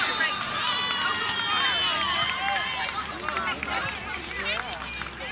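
Several voices calling and shouting over one another, many of them high-pitched children's voices, with a long drawn-out call about half a second in.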